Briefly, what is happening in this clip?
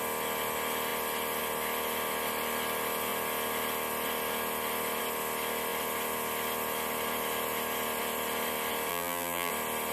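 Small airbrush compressor running with a steady hum.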